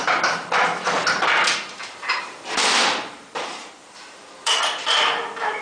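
Metal clanking from the aluminium mast sections of a wall-plastering machine being handled and fitted together: a run of sharp knocks, each ringing briefly, the loudest a little before the middle.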